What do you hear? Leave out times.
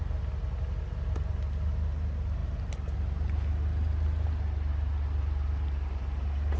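A 2008 Buick Lucerne CXS's 4.6-litre Northstar V8 idling, heard as a steady low exhaust rumble at the rear of the car.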